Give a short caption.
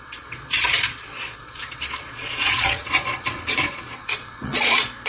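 Raw beef pieces being tipped from a bowl into a stainless steel pot and pushed off by hand. Irregular clinks and knocks of the bowl against the pot.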